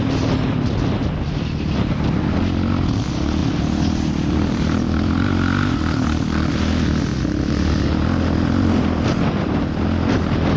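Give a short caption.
ATV engine running under throttle as the quad climbs a sand dune.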